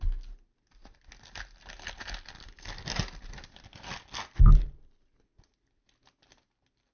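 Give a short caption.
Foil trading-card pack being torn open by hand and crinkling.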